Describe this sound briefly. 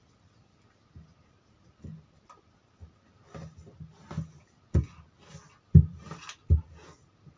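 Hands working over cotton cloth: soft rubbing and scattered light taps as a line is marked along a measuring tape.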